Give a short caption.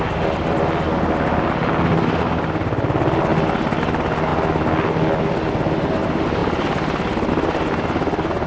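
UH-60 Black Hawk helicopter hovering low with a sling load, its rotor and twin turbines running steadily.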